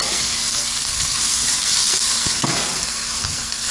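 Chicken leg quarters sizzling steadily on a hot charcoal grill grate, with a few sharp clicks and knocks as the pieces are moved to the middle of the grill, the loudest about three and a half seconds in.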